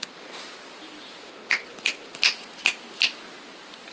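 Five finger snaps in a steady rhythm, about 0.4 s apart, starting a little under halfway through.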